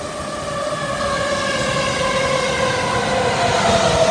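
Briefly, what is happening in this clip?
Yamanote Line E231-series electric commuter train arriving, its motors whining in several tones that fall steadily in pitch as it slows.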